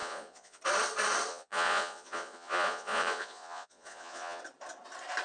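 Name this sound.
scraping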